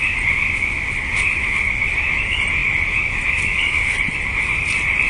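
A steady night chorus of frogs calling, heard as an unbroken high trill, picked up through a trail camera's small microphone with a low hum beneath.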